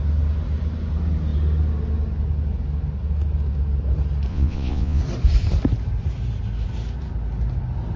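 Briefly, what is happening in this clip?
A steady low rumble.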